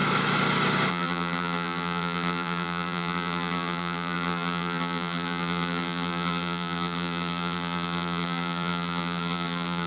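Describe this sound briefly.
The 9 HP Briggs & Stratton Vanguard single-cylinder engine of a BCS 830 walk-behind tractor running steadily, driving a 26-inch Berta flail mower through lawn grass.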